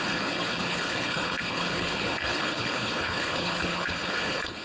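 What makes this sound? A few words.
screwdriver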